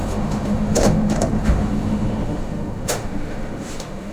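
A front door being opened to walk in: a few sharp clicks of the handle and latch, the clearest about a second in and again near three seconds, over a low steady hum.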